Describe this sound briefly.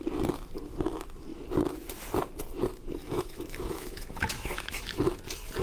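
Close-up crunching and chewing of a frozen purple sweet-ice slab.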